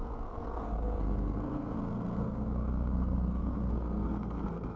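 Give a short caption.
Ski-Doo Formula snowmobile's two-stroke engine revving hard as it runs up to and takes a jump.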